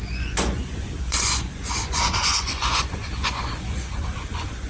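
Handling noise of an open picture book: two sharp taps about half a second and one and a half seconds in, then soft paper rustling, over a low steady hum.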